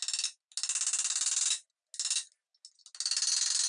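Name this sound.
file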